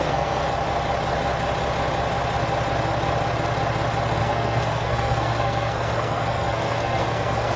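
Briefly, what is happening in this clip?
JR Shikoku 2000-series tilting diesel railcars standing with their diesel engines idling.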